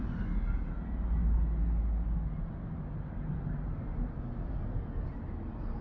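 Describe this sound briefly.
Street traffic noise, steady throughout.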